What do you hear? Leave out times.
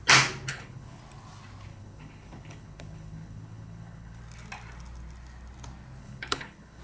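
A pointed pry tool scraping and picking old adhesive off a Lenovo Tab A8 tablet's frame: scattered short clicks and scratches.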